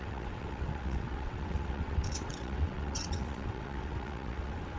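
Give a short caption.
Reed calligraphy pen scratching on paper in short strokes, a handful of brief scratches spread through, over a steady low background rumble.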